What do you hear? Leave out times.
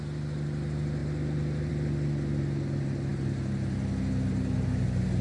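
A motor vehicle passing.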